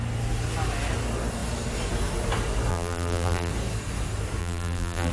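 Steady low hum of background noise, with a few faint short taps from knife work on a plastic cutting board as dragon fruit is peeled.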